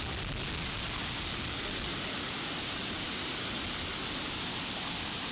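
Girlevik waterfall's several cascades pouring down a rock face: a loud, steady rush of falling water with a deep rumble underneath.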